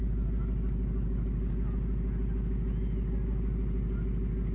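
Ford Mustang's engine idling steadily through its exhaust, loud and deep.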